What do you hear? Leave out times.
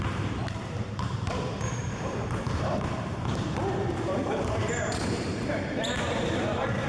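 Basketball bouncing repeatedly on a gym floor during live play, with sneakers squeaking on the court.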